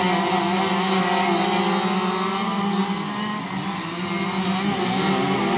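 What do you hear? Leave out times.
Several racing go-kart engines buzzing together at full race pace, one steady drone with other engine notes rising and falling in pitch as karts speed up, lift and pass.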